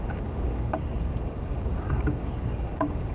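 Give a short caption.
Painted buntings pecking at seed and hopping on a wooden feeder board.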